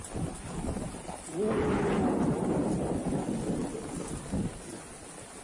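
Heavy rainstorm: steady rain with strong wind on the microphone, and a loud rumbling surge about one and a half seconds in that lasts some three seconds before easing. The sound cuts off abruptly just before the end.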